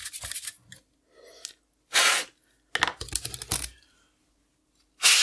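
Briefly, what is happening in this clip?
Cotton bud rubbing and scraping inside the dusty 3.5-inch floppy drive of an Amiga A600, in irregular scratchy bursts.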